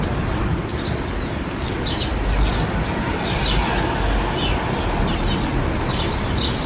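Steady rain hiss with birds chirping over it in short, quick descending notes, repeated many times.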